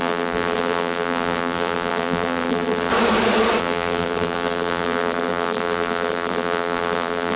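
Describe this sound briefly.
A mass of honeybees buzzing at the hive entrance as the colony swarms.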